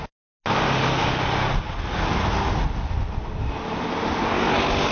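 A sports vehicle's engine being ridden or driven hard through a bend. The sound cuts out briefly just after the start, then comes back loud, eases off a little about a second later, and climbs in pitch as it revs up near the end.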